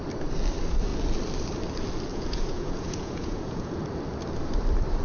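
Butter sizzling as it melts in a hot frying pan: a steady hiss with scattered light crackles.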